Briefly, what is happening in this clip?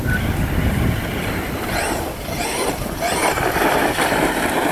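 Losi LST XXL radio-controlled monster truck driving over dirt.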